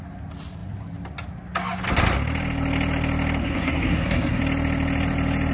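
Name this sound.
tractor engine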